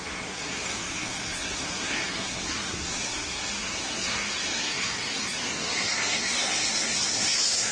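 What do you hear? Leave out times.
Jet airliners, a Boeing 737 and a Fokker 100, running on the runway one after another: a steady engine rumble with high turbine whines that glide down in pitch as each aircraft passes.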